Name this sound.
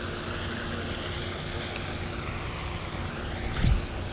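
ambience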